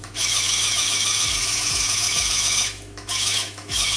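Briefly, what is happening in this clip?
Small electric motor of a toy RC fire engine's water-spray pump module running, pumping water out through the spray tube.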